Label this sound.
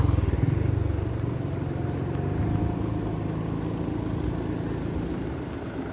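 minibus engine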